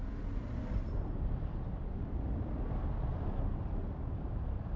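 A car driving, with a steady low rumble of engine and road noise and wind buffeting the microphone.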